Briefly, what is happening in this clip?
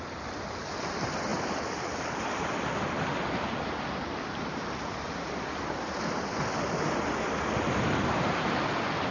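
Sea surf washing onto a shore.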